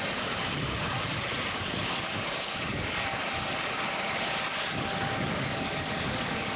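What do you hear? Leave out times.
Steady aircraft engine noise, an even rush with a constant thin whine running through it.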